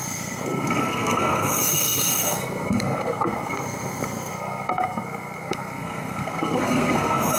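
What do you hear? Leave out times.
Scuba diver breathing through a regulator underwater.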